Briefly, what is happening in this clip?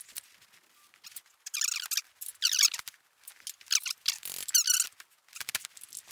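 Metal parts scraping and squeaking against each other in irregular bursts, with a few sharp clicks and knocks, as valve springs and guides are levered into a Ford flathead V8 block by hand with a tyre lever.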